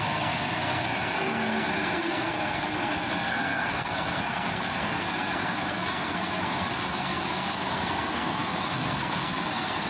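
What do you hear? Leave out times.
Heavy diesel trucks running, with a container semi-trailer truck pulling up close.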